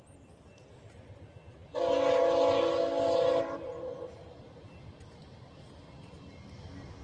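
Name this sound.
horn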